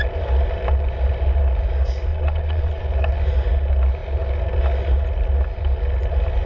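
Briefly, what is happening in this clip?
Steady, loud low rumble of wind and road vibration on the microphone of a camera mounted on a road bike's handlebars as it rides uphill, with a few faint ticks.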